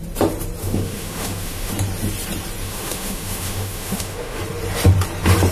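Hand-cranked plastic dough maker being turned, its paddle churning flour and water into dough with a faint rubbing, scraping sound. A few louder knocks come about four and a half seconds in.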